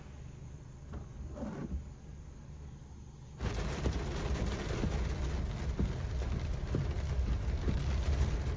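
Vehicle cabin noise: engine and tyre rumble, with frequent small knocks from the rough dirt road. It gets much louder about three and a half seconds in, once the vehicle is driving along the track.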